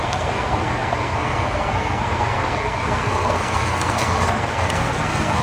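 Steady outdoor background noise with a low hum and a few faint ticks.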